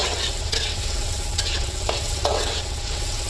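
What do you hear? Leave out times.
Metal spatula scraping and knocking against a wok while diced carrots and spice paste fry in oil with a steady sizzle.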